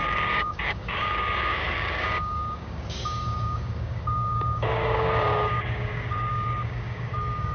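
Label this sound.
backup alarm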